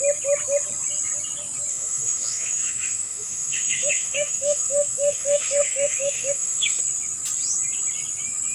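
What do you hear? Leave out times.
Forest birds calling over a steady, high-pitched insect drone.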